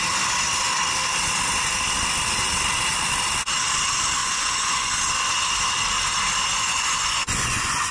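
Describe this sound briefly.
Angle grinder cutting through a reinforced concrete slab.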